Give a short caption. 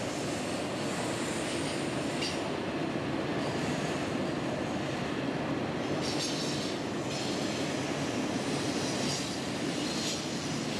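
Loaded coal hopper cars of a freight train rolling past on a curve: a steady rumble of steel wheels on rail.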